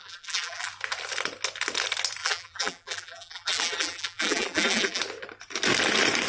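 Thin clear plastic bag crinkling as it is handled: a run of faint, irregular crackles that gets busier in the last few seconds.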